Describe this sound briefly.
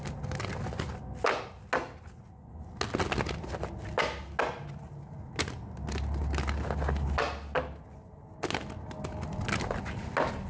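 A deck of tarot cards being shuffled and handled: a string of irregular sharp clicks and snaps.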